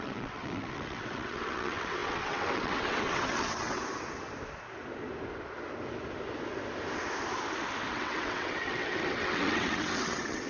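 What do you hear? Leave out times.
A procession of farm tractors driving past one after another on a wet road, their diesel engines and tyre noise swelling and fading with each pass.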